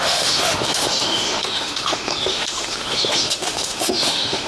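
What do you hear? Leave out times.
Close-miked eating sounds: biting into and chewing pieces of chicken, with dense wet smacking and crackling mouth noises.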